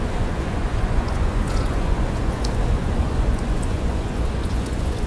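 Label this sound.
wind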